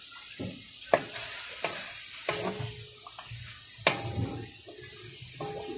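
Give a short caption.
Chicken cubes frying in oil in a pan: a steady sizzle, with scattered clicks and scrapes of a spoon or spatula stirring against the pan.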